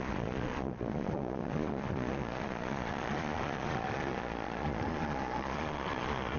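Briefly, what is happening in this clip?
Two-car Tatra T3SUCS tram set running away along a street track, a steady rumble mixed with road traffic.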